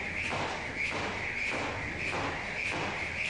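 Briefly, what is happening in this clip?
Jump rope doing double-unders.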